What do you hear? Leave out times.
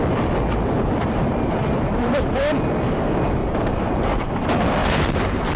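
Wind buffeting an onboard camera microphone and water rushing past the hull of the Vestas Sailrocket speed-sailing boat at high speed: a loud, steady rush.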